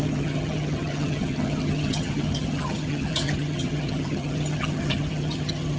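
An engine running steadily with a low, even hum, with a few faint scattered clicks.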